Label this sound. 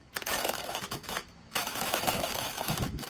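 coffee grinder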